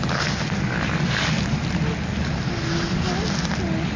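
Wind buffeting the microphone, a steady low rumble, with a few faint high gliding calls or voices in the second half.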